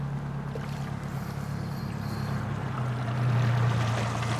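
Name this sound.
outboard motor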